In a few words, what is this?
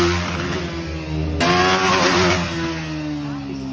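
motorcycle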